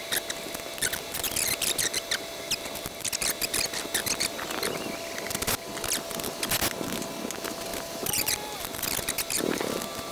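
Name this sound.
metal parts handling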